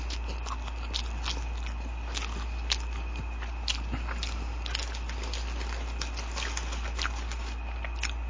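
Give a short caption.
Close-miked chewing of fried chicken nuggets: irregular crunches and wet mouth clicks, with some handling of paper wrappers, over a steady low hum.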